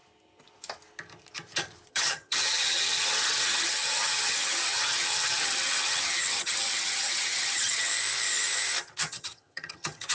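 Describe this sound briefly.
Power drill boring a hole into a wooden post.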